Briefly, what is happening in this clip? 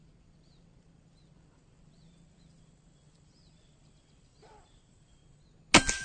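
A single air rifle shot.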